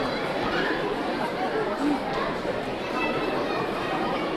Route de Bressey sur Tille, Couternon, France - Waiting before kindergarten show
France, Couternon, Municipal hall, Waiting, kindergarten show, children, crowd, Binaural, Fostex FR-2LE, MS-TFB-2 microphones